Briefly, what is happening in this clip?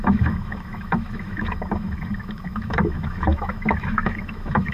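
Sea kayak moving through choppy sea: a steady low rush of water along the hull, broken by frequent irregular sharp splashes and slaps from the paddle strokes and waves against the hull.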